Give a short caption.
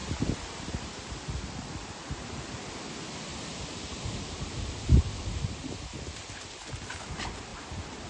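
Gusty wind buffeting the microphone in uneven low rumbles, with the trees' leaves rustling in a steady hiss.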